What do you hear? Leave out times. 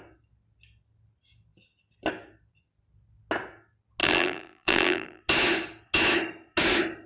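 Sledgehammer blows on a wooden block, driving a cylinder liner out of a WD615 diesel engine block. A few lighter blows come first.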